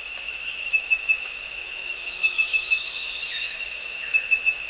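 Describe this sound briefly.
Central African rainforest insects trilling steadily at two high pitches.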